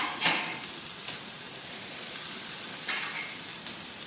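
Marinated pork chops sizzling on a hot gas grill, a steady hiss with a few short louder flares near the start and about three seconds in.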